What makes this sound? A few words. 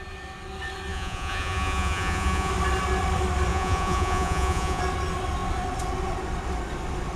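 freight train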